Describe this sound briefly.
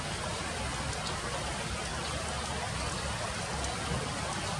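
Steady rain falling, an even unbroken hiss, with a few faint single taps of drops now and then.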